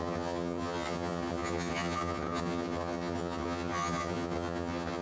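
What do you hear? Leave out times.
Hands coating plantain halves in batter in a glass baking dish: scattered light clinks and taps against the glass.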